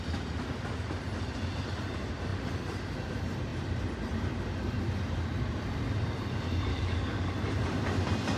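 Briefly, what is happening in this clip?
Double-stack intermodal well cars of a freight train rolling past.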